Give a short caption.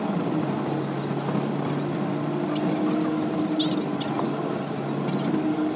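Car engine and road noise heard from inside the cabin while driving: a steady low hum whose pitch shifts a couple of times, with a few faint clicks.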